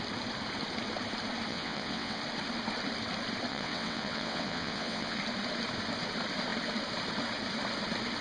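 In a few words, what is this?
waterfall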